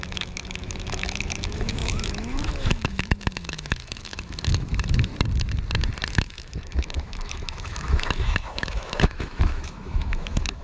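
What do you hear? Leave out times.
Motorcycle engine running in heavy rain.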